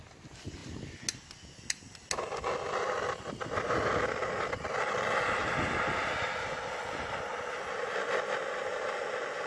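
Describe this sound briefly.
A handheld gas torch on a screw-on canister: two sharp clicks.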